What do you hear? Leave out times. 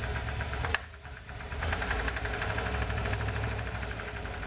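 Classic Ford Bronco engine running and revved by hand, swelling and easing off in loudness, with the knock that is heard mainly when it is revved. The cause is unknown; the suspects are lifters, pushrods, piston slap or loose rod caps.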